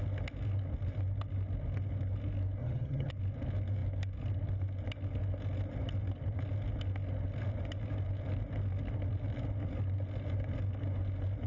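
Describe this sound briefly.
Steady low rumble of wind and road vibration picked up by a seat-post-mounted GoPro camera as a bicycle rolls along a concrete path. Faint ticks come and go as the tyres cross the path's joints and bumps.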